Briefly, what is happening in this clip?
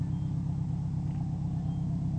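Subaru Impreza WRX STi Spec C's turbocharged flat-four idling steadily, a deep even exhaust rumble heard from near the rear of the car.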